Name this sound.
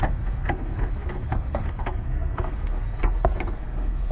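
wrench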